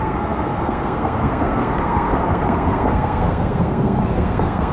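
Steady outdoor background noise: a low rumble with a faint, thin high hum running through it.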